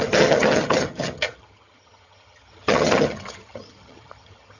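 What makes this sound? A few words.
thud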